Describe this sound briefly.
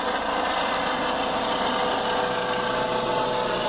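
Air ambulance helicopter in flight overhead, its turbine engine and rotor running steadily.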